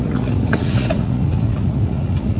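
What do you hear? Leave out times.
Close-up chewing and biting of chicken wings, with scattered small wet clicks and crunches, over a steady low hum.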